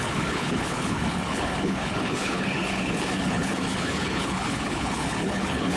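PT INKA passenger coaches rolling past at close range: steady, loud rumble and clatter of wheels and bogies on the rails, with a steady low hum underneath.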